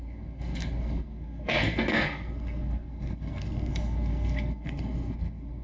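A black rubber balloon filled with slime being cut with scissors and peeled open by hand: quiet rubbing and crinkling handling sounds, with two loud sudden noises close together about one and a half seconds in.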